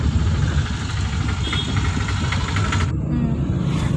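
Steady road and engine noise inside a moving car's cabin: a low rumble with a hiss over it. The hiss cuts off sharply about three seconds in, leaving only the rumble.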